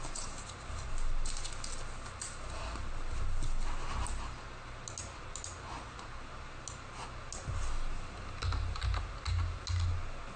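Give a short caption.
Trading cards being handled and flipped through one by one: a scatter of soft clicks, taps and card-stock slides, with a few low bumps.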